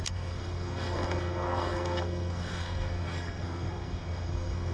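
Steady low drone of a distant motor with a few faint steady tones above it, and a single sharp click about a third of a second in.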